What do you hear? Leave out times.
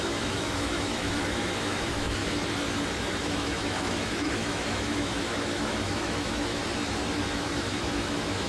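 Steady hum and hiss of background room noise, with three soft knocks.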